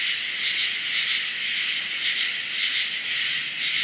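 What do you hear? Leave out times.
A chorus of night insects: a steady, high-pitched, evenly pulsing trill.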